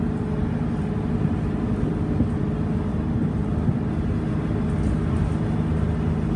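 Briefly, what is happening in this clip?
Scania N113CRB bus's rear-mounted diesel engine running while the bus drives along, heard from inside the passenger saloon as a steady low drone.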